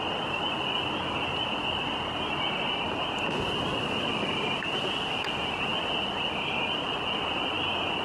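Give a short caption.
Steady rush of flowing river water under a continuous high-pitched chorus.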